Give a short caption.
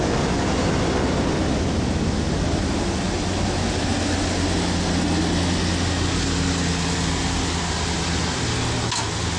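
A 3.0-litre V6 engine idling steadily, heard from outside the truck with outdoor hiss.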